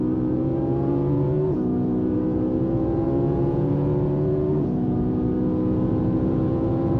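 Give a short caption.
Ferrari 458 Italia's naturally aspirated V8, heard from inside the cabin, accelerating at full throttle from a launch. It pulls up through the gears with quick dual-clutch upshifts, the pitch dropping sharply at each shift and each gear held longer than the last.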